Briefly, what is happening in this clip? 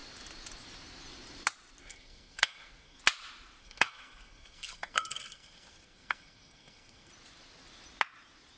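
Hatchet blade chopping and shaving a square wooden stick: sharp separate cracks of the blade biting the wood and chips splitting off, at irregular intervals with several quick clusters. The stick is being rough-carved into cooking chopsticks.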